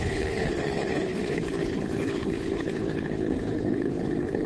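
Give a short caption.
Comer C50 50cc single-cylinder two-stroke kart engine coming off the throttle.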